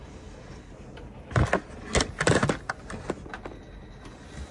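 A quick cluster of sharp clicks and knocks, four or five of them, in the middle, over quiet room tone.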